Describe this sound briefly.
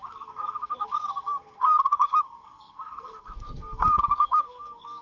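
Zebra dove (perkutut) cooing: phrase after phrase of rapid staccato, trilled coos.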